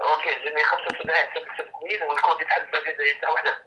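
A voice talking over a phone line, the person at the other end of the call replying, thin and tinny with no low end.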